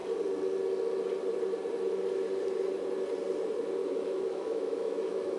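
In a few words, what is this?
rocket booster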